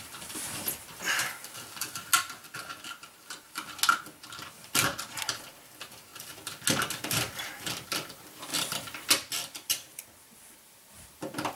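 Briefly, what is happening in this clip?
Plastic cut-in electrical box and sheathed Romex cable being worked by hand into a drywall cutout: irregular clicks, scrapes and rustles of plastic, cable sheathing and drywall edge.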